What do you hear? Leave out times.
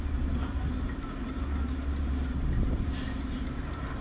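Halifax harbour passenger ferry under way: its engine runs as a steady low drone with a constant hum, over a heavy, uneven low rumble heard on the open deck.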